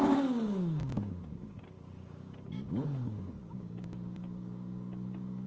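Motorcycle engine snapping up in revs under a hard throttle opening, then the pitch falling away over about a second and a half. A second, shorter rise and fall comes about two and a half seconds in, and the engine then settles into a steady cruise. The rider says he opened the throttle in third gear and the rear wheel stepped out.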